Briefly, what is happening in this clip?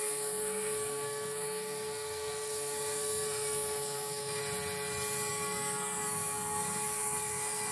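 Pressure washer rinsing cleaning foam off motorcycle parts: a steady motor-and-pump whine with the hiss of the water jet.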